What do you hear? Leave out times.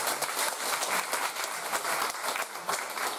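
Audience applauding.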